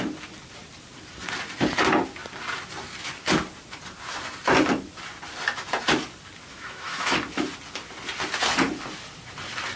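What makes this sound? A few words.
toilet paper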